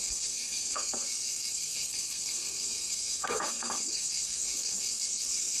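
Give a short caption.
Steady, continuous chorus of crickets chirping, high-pitched, with a few short sharp knocks and clicks from food preparation.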